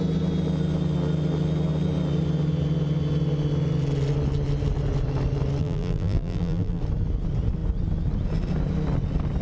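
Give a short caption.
X525 quadcopter's four 1000kv brushless outrunner motors spinning 10x4.5 props in flight, a steady multi-toned hum.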